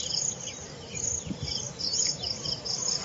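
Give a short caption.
Outdoor ambience of insects chirping in rapid pulsing trains over a steady high-pitched insect whine.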